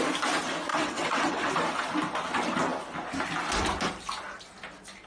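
Water splashing and sloshing in a plastic bucket as a husky dunks its muzzle and paw into it, in irregular splashes that die away near the end.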